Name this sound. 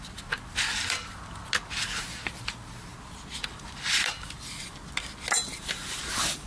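angle grinder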